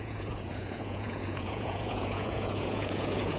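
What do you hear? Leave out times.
Irrigation pump running with a steady low hum, and water gushing from its outlet pipe into a channel; the rush of water grows steadily louder.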